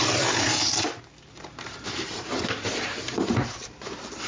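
Cardboard shipping box's perforated tear strip ripped open, a rough tearing rasp lasting about a second. Then the cardboard is handled and turned over, with a couple of light knocks about three and a half seconds in.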